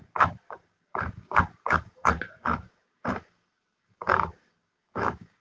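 A person's voice in short, quiet mutters or grunts, several a second, each cut off sharply with silence between.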